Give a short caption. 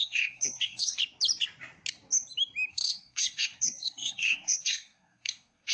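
Long-tailed shrike singing.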